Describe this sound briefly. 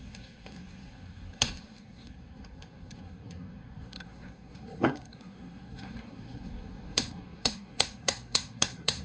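Metal hand tools clicking and knocking during engine work.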